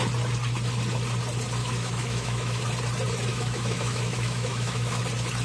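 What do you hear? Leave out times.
Twin-tub washing machine's wash motor running with a steady low hum while its agitator churns the water.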